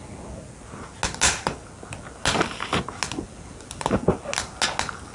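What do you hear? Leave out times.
Small twig fire in a homemade hobo stove crackling, with sharp snaps and pops coming at irregular intervals.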